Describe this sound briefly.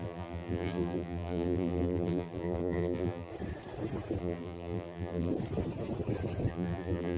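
Wind buffeting the microphone of a handheld phone camera: an uneven, gusting low rumble that swells and fades throughout.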